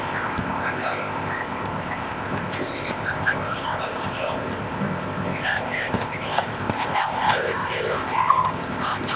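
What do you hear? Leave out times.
Voices of players and spectators at a youth soccer game, short shouted calls too distant to make out, over a steady outdoor background noise.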